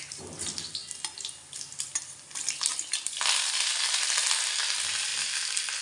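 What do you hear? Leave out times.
Tempering in a steel kadai: mustard seeds and garlic crackling in hot oil.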